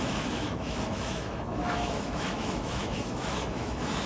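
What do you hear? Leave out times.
Whiteboard eraser rubbing across a whiteboard, wiping off marker writing in repeated strokes.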